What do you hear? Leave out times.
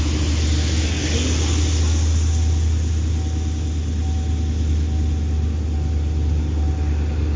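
Cars passing on a wet road, their tyres hissing.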